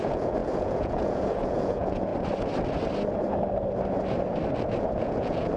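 Heavy wind rushing over the microphone of a motorcycle riding at road speed in the rain, with the steady drone of a Yamaha XJ6's inline-four engine underneath.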